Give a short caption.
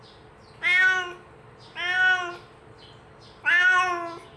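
Domestic cat meowing repeatedly.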